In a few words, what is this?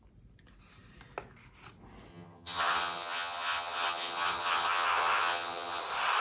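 airbrush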